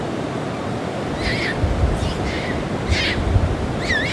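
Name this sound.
monkey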